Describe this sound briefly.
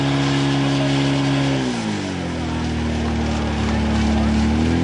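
Portable fire pump engine running hard while pumping water out to the hoses.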